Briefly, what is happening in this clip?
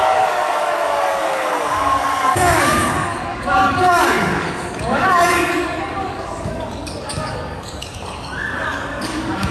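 Basketball game in a gym hall: the ball bouncing on the court with sharp hits.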